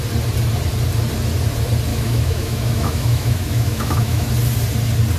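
Steady low rumble of a commercial gas burner on high flame under a pan of boiling tteokbokki sauce, with a couple of faint light knocks about two and a half and three and a half seconds in as a ladle goes into the pan.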